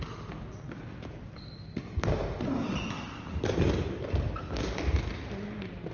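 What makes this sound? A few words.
shuttlecock kick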